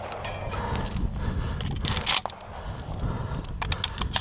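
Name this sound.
shotgun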